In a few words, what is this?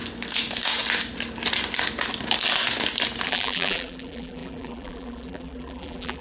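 card pack wrapper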